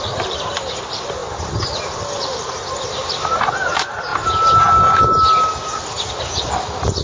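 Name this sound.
hand tool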